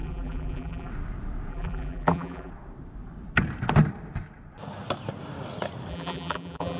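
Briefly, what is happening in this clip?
Skateboard wheels rolling on concrete.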